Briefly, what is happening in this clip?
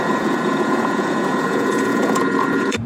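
Benchtop drill press motor running with a countersink bit in the chuck, a steady mechanical whir with a rough edge.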